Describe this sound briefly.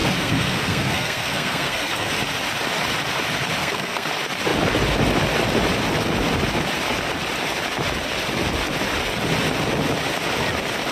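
Heavy rain pouring down onto a shelter roof and wet ground: a loud, steady hiss of rain.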